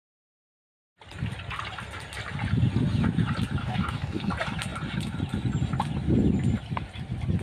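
Dead silence for about a second and a half, then gusting wind rumbling on the microphone outdoors, with a few faint clicks.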